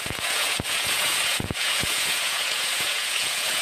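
Sliced onions sizzling in hot oil with cumin seeds: a steady hiss broken by scattered sharp crackles and pops.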